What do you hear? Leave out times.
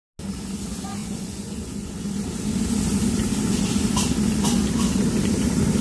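Plastic Philips electric kettle heating water toward the boil.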